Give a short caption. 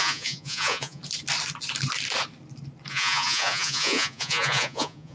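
A 2016-17 Upper Deck SP Authentic hockey card pack wrapper being torn open and crinkled, in two stretches of rustling.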